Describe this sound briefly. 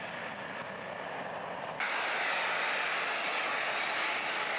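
Airbus A330 jet engines running at low power as the airliner taxis, a steady whining rush of engine noise.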